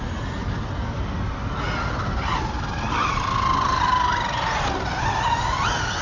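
Whine of electric RC cars' brushless motors, more than one at once, rising and falling in pitch as the cars speed up and slow down; it is loudest about halfway through.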